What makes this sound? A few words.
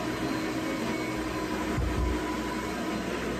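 vacuum cleaner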